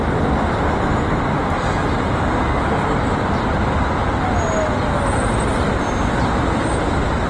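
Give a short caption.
Steady city street traffic noise, an even rumble and hiss with no single vehicle standing out, and a few faint, short high chirps above it.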